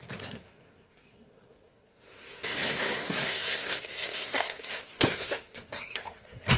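Handling noise and rustling as a phone camera is carried and moved about, then a few sharp knocks, the loudest a dull thump near the end.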